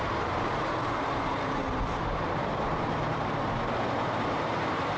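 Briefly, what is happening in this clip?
JR Shikoku 2000 series diesel multiple unit pulling out of the platform.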